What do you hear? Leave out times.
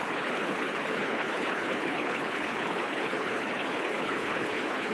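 River water flowing, a steady, even rushing of the current.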